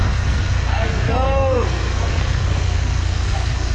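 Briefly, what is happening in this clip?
Riding in a goods truck: steady low engine drone with road noise.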